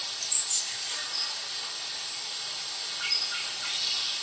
A hawk screeching at some distance. Probably a Cooper's Hawk.
field-recording, screech, hawk